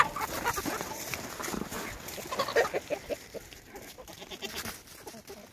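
Chickens clucking, a run of short calls that is busiest and loudest about two and a half seconds in.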